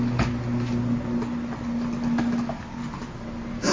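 Scattered light clicks and taps of small objects being handled, over a steady low hum. Near the end comes a short, loud rush of noise.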